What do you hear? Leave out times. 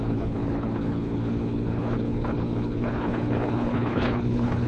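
Dayun Flasher 200 motorcycle engine running at a steady cruising speed, its note holding one pitch, heard from the rider's seat.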